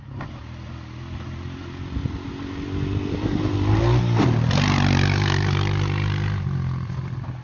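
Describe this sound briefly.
ATV engine riding past: it grows louder as it nears.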